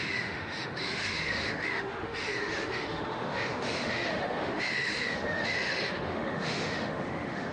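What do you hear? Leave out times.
A large flock of black-headed gulls calling non-stop, many harsh short calls overlapping, as they crowd over food thrown to them.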